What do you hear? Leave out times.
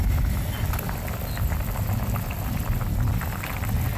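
Wok of cempedak seeds boiling in salted water over a gas stove, under a low rumble, with a few sharp clicks of a jar and bottle being handled.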